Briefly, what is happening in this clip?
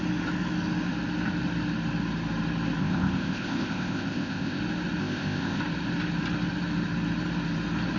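JCB 3DX backhoe loader's four-cylinder diesel engine running steadily while the backhoe arm works, with a few faint knocks as the bucket works against the concrete culvert.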